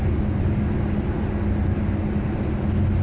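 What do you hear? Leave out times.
Tugboat's diesel engine running, a steady low drone with a constant hum, and a few faint clicks here and there.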